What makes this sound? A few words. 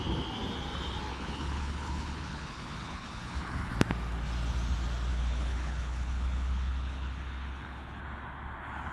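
tram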